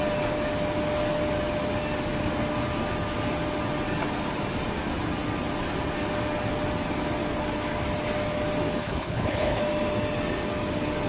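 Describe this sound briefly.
Woodmaster WM-D200FR two-ended CNC tenoning machine running.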